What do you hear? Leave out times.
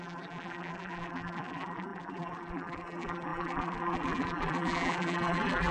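A motor vehicle passing on the street.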